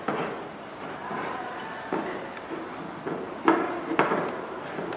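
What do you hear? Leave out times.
Handling noise: irregular light knocks and taps as a glass bottle is handled on a tabletop while string is fitted around it.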